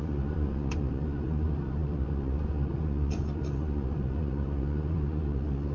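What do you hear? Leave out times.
Steady low rumble of engine and airflow inside the cabin of an Airbus A220-300 descending on approach, its Pratt & Whitney PW1500G geared turbofans running. A few faint clicks come through now and then.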